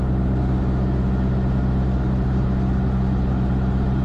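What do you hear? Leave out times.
Cessna light aircraft's piston engine and propeller running steadily in flight: an even, low hum that holds one pitch throughout.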